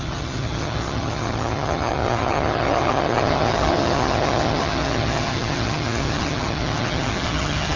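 Steady rushing of sea waves breaking on the shore below, swelling a little around the middle, with wind buffeting the microphone in heavy low bumps near the end.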